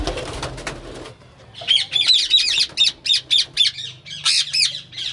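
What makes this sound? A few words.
parakeet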